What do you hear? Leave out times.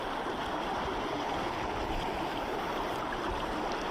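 River water running steadily over rocks through a small rapid.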